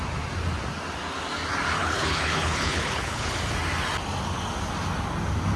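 Street traffic: a steady rumble of road vehicles, with a swell of noise from one passing near the middle.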